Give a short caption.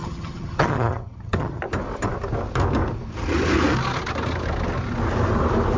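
Recycling collection truck running.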